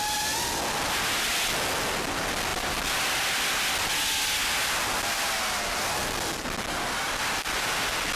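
Loud, steady rushing hiss of wind and propeller wash on the onboard camera of an FPV racing quadcopter in fast flight, with the whine of its Cobra 2204 2300kv motors heard faintly in the first second and again around the middle.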